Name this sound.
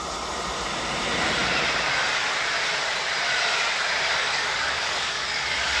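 passenger train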